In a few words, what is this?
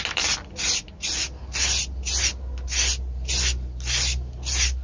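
rubbing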